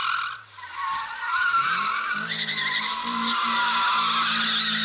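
FSO Polonez 1.4 16V drifting in tight circles: its tyres squeal with a wavering pitch, breaking off briefly about half a second in, over the engine held at steady high revs.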